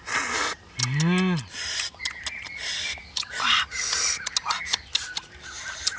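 A person's short wordless vocal sound, a single 'mmm'-like tone that rises and falls about a second in, amid irregular small clicks and cracks.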